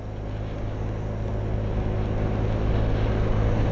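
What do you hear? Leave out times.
Honda PCX125 scooter's single-cylinder four-stroke engine running under way, heard from inside a full-face helmet along with wind and tyre noise.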